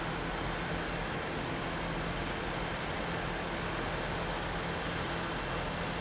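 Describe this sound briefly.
Class 165 Networker Turbo diesel multiple unit running steadily on its underfloor diesel engines as the two-car train comes in over the station pointwork, with a constant low engine hum.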